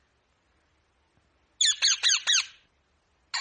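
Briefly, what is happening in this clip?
Alexandrine parakeet squawking.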